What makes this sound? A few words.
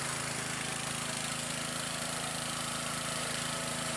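lawn tractor engine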